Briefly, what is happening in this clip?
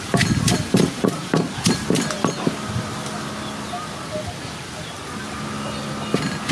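Wooden pestle pounding vegetables in a wooden mortar, as papaya salad is made.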